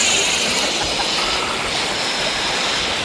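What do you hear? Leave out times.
Steady rush of wind on an action-camera microphone, with no distinct event standing out.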